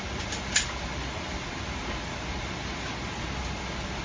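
Steady low rumble and hiss inside a Boeing 777-300ER's cabin as the jet is pushed back from the gate, with a sharp click about a second in and a fainter one near the end.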